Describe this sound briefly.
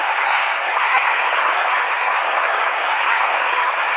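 Small cascading woodland stream: water pouring steadily down a rocky gully, an even hiss that holds level throughout.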